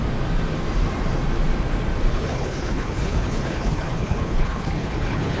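Jet aircraft engines rumbling steadily, a continuous low roar with no sudden changes.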